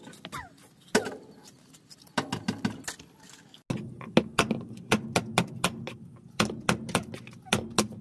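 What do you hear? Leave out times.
Kitchen knife chopping garlic on a plastic cutting board.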